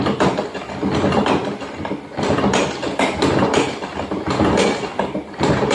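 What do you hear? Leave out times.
Hand-cranked cardboard automaton with wooden craft-stick cams and followers, clicking and knocking in a quick, uneven clatter as the crank turns and the horse legs are pushed up and down.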